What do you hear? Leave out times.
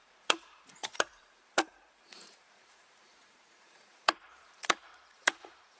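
A wooden mallet strikes again and again on the back of an axe driven into a board, splitting the wood.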